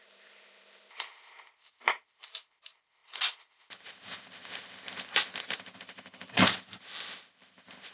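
Handling noises from an old cloth-braided power cord being worked by gloved hands: scattered sharp clicks and taps, the loudest about three and a half and nearly six and a half seconds in, with soft rustling in between.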